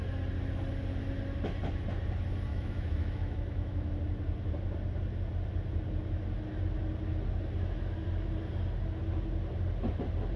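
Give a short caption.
Class 769 unit's MAN diesel engines running under the floor while the train gathers speed, heard inside the passenger saloon: a steady low rumble with a whine from the traction motors that slowly rises in pitch.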